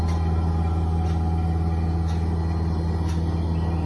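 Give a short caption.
Steady low electrical or mechanical hum, like a motor or appliance running.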